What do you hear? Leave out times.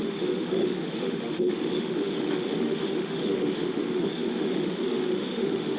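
Steady rain falling on a leafy backyard, with insects chirping high in an even, fast pulse throughout.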